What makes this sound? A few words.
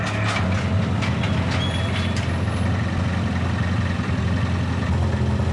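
car engine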